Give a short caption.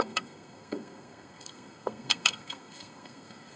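Scattered sharp metal clinks and taps as a fuel pump is worked by hand onto the accessory drive coupling of a Cummins NHRS diesel engine.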